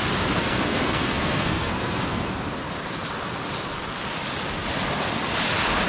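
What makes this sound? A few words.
footsteps on pebbles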